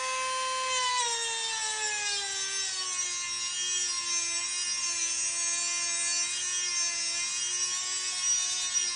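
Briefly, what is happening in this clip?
Dremel rotary tool with a cutoff wheel cutting through a metal rod of a wire plant stand.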